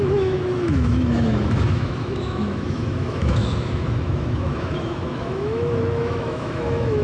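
A basketball bouncing on a gym floor, a few irregular thumps during play, echoing in a large gym.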